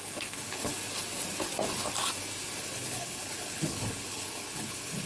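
Onion-tomato masala frying in ghee in a steel kadhai, sizzling steadily, with a few sharp clicks and soft knocks from a spoon and wooden spatula against the pan as it is stirred and spices are added.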